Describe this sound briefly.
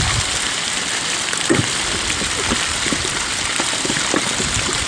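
A steady hiss throughout.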